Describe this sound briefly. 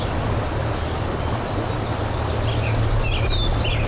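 River water flowing with a steady rush, with songbirds chirping and whistling short calls throughout.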